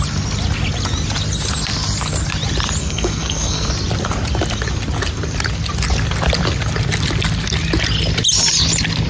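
A troop of gray langurs feeding, with scattered small clicks and rustles over a steady low hum, and a brief sharper sound about eight and a half seconds in.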